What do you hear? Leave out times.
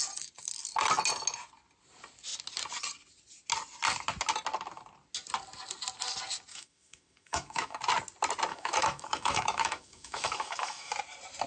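Hard plastic toy pieces clicking, knocking and rattling as they are handled and put into a plastic carry case.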